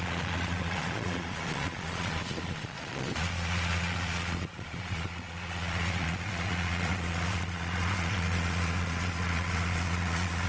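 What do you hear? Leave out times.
Ursus C-360 3P tractor's three-cylinder diesel engine running steadily as it pulls a hay rake, a low drone whose note shifts a couple of times as the tractor passes.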